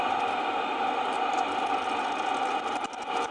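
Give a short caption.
A machine running steadily: an even mechanical drone with no rhythm, unchanging throughout.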